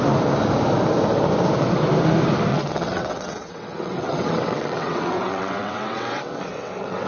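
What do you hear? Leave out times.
Telolet multi-tone air horns on passing Indonesian tour buses and a truck, sounding in held notes that step from pitch to pitch like a tune over heavy engine noise.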